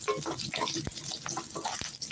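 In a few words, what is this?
frying food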